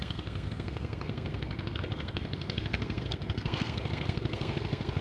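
A small engine running steadily with a rapid, even putter and a low hum.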